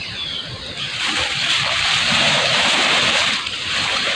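Leaves, grass and bamboo stems rustling and swishing as a person pushes through a dense thicket, growing louder in the middle and then easing off.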